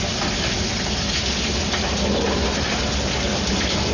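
Fluid running out of the bus engine in a steady, splashing stream, spilling during the oil cooler job.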